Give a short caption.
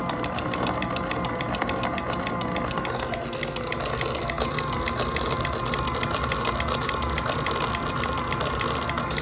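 Small internally geared DC motor driving a 3D-printed PLA gearbox, running with a steady, slightly wavering whine over a dense rapid clatter of gear teeth.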